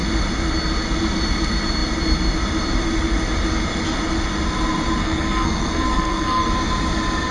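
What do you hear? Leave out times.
Container train's flat wagons rolling past, a steady rumble of wheels on the rails.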